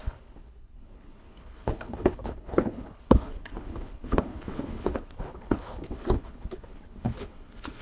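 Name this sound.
packing paper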